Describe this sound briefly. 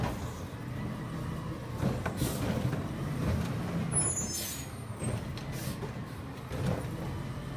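Heil automated side-loader garbage truck running at the curb, its diesel engine rumbling steadily while the lift arm works, with several sharp clunks and hisses as carts are lifted and emptied into the body.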